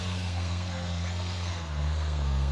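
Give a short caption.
4x4 off-road vehicle's engine running steadily.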